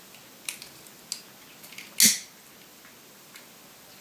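Handheld lighter clicking: a few faint clicks, then one sharp, louder click a little over two seconds in.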